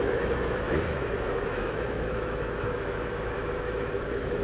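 Motorcycle engine running at a steady cruise under wind and road noise, heard from on the bike.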